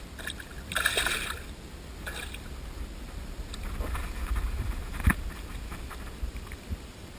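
Water splashing in three short bursts as a large hooked fish thrashes at the surface close by. This is followed by a low rumble and a single sharp knock about five seconds in.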